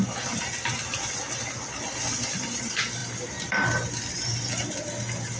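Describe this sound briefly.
Scattered light clinks and knocks of metal pots, a pan lid and utensils.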